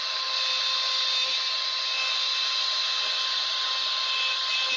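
CNC router spindle running steadily while a tapered engraving bit carves a relief into a wooden panel: a constant whine over the hiss of the bit cutting wood.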